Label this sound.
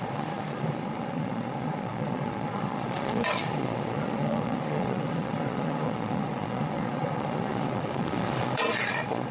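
spoon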